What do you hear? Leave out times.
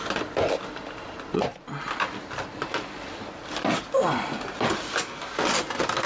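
Hands working cardboard and plastic packaging: irregular crinkling, clicks and scrapes.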